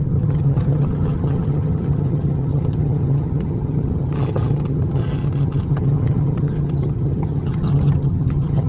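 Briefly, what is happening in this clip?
Car engine running at low speed with road rumble, heard from inside the cabin, its low hum steady.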